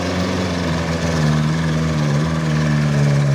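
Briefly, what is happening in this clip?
Engine of a loaded Mitsubishi light truck working hard up a steep gravel climb, with a steady low engine note.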